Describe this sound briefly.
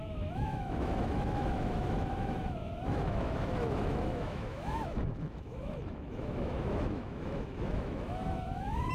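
Racing quadcopter's four Racerstar BR2306S 2700 kV brushless motors spinning DAL 5045 three-blade props, recorded by the onboard camera: a rising and falling whine that tracks the throttle through turns, with air rushing past.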